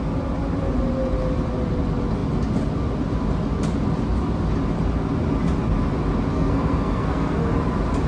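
PHX Sky Train, a rubber-tyred automated people mover, running along its guideway, heard from inside the car: a steady low rumble with a faint whine and a few light ticks.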